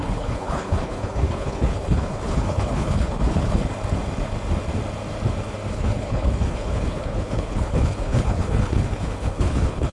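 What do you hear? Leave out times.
Triumph Explorer motorcycle's three-cylinder engine accelerating.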